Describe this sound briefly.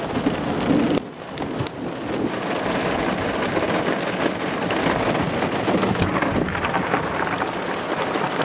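Heavy rain pelting a car's windshield and roof during a thunderstorm, heard from inside the car.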